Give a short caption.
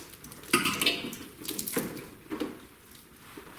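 Plastic wiring-harness connectors and loom being handled on an engine's intake manifold.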